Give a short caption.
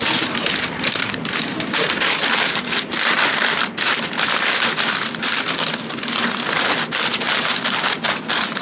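Thin white wrapping paper crinkling and rustling as it is folded by hand around a mooncake.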